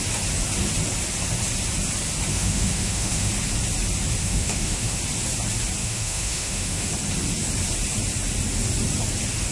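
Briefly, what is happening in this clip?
Steady heavy rain falling, with a continuous low rumble of thunder underneath.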